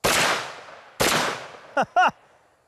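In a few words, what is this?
rifle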